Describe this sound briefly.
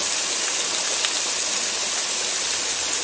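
Water pouring over a small concrete weir into a shallow stream: a steady rush of falling water.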